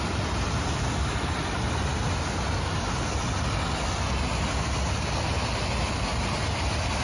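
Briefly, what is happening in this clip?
Steady outdoor wash of noise: fountain jets of water splashing into a pool, blended with the low rumble of road traffic.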